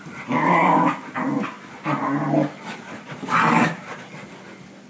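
A dog making a run of four grumbling, wah-wah-like vocalisations that sound like Charlie Brown's teacher, with short gaps between them, going quiet near the end.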